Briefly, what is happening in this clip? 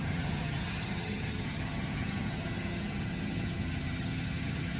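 Small engine of a homemade mini crane's power unit running steadily while the crane slews with a suspended load. Its note wavers and shifts several times as the hydraulics take up load.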